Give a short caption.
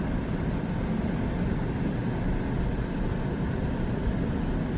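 Airbus A380 cabin noise heard from a window seat over the wing during taxi: a steady low rumble and hum from the Rolls-Royce Trent 900 engines at taxi power, with a couple of faint ticks.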